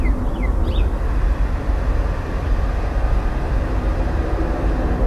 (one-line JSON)
{"title": "Gonville Avenue, Gonville, Whanganui, New Zealand - Garden birds and traffic", "date": "2020-04-23 12:30:00", "description": "The sounds of bird life, neighbours household life, and industrial traffic passing by an urban New Zealand garden that is close to a major industrial site access road. Sunny mild temperature day in late autumn that was 5 days before COVID-19 National alert level 4 drops to level 3. Under level 4 only essential businesses and essential travel outside your house were permitted. Whilst there has been a drop off in the number of vehicles using this particular road, it was slowly increasing as people return to workplaces or travelled during lunch breaks. Identifiable birds include Tui and Piwakawaka (NZ fantail). Traffic includes large stock trucks.", "latitude": "-39.95", "longitude": "175.04", "altitude": "10", "timezone": "Pacific/Auckland"}